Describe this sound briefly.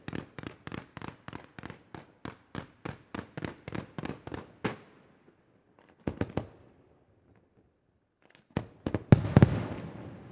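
Fireworks display.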